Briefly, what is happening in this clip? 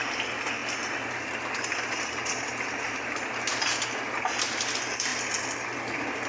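Hail and rain falling on wet paving stones: a steady hiss of rain with many small, sharp ticks of hailstones striking.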